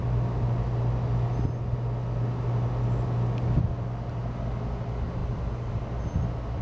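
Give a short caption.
Rheem central air conditioner's outdoor condensing unit running: a steady low hum under the even rush of its condenser fan.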